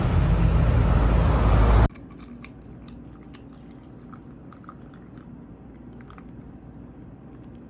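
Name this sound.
traffic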